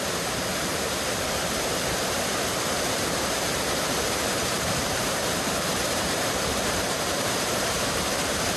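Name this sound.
waterfall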